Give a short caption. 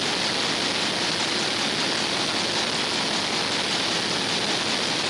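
Steady, even background noise with no distinct tones, knocks or changes.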